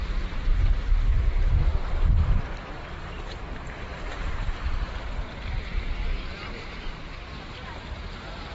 at the seaside, Bird sound, Sound of the waves, tide